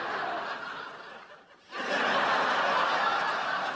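Sitcom studio audience laughing. The laughter dies away about one and a half seconds in, then a second wave breaks out sharply about two seconds in.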